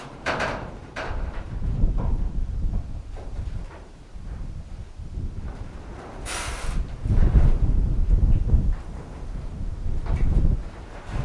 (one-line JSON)
{"title": "Sasino, along Chelst stream - containers", "date": "2015-08-17 12:35:00", "description": "an abandoned, wrecked cargo container standing on the field. bent pieces of its body groaning in the wind. the whole structure overloaded by the gusts of wind tightens and weeps.", "latitude": "54.78", "longitude": "17.74", "altitude": "2", "timezone": "Europe/Warsaw"}